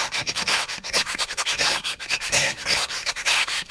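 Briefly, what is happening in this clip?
Animal calls played as a reconstruction of a Utahraptor's voice: a series of short, hoarse, breathy calls with pauses between them.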